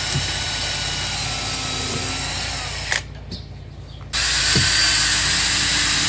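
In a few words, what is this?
drill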